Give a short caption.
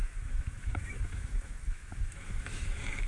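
Wind buffeting the microphone of a camera on a moving bicycle: a steady low rumble that pulses unevenly, with a few faint clicks.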